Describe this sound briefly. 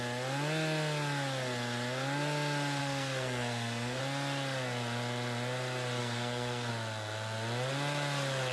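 Stihl chainsaw mounted in a chainsaw mill's carriage, cutting lengthwise through a log; the engine runs loud and steady.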